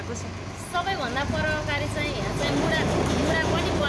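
A woman talking, with a low steady rumble underneath.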